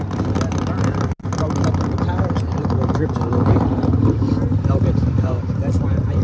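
A car engine runs steadily in the distance, with people talking indistinctly over it. The sound cuts out for an instant about a second in.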